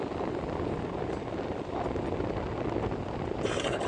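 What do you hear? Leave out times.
Steady low road and engine noise of a car driving slowly through town, heard inside the cabin.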